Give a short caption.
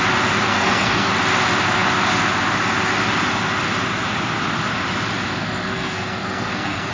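New Holland T8.330 tractor's six-cylinder diesel engine running steadily under heavy load while pulling a reversible plough through the soil.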